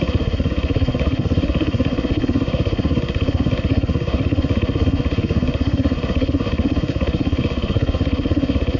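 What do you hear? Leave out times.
Dirt bike engine idling steadily.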